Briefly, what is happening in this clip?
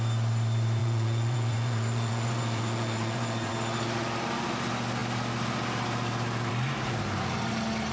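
1969 Mercury Cougar's V8 engine idling steadily.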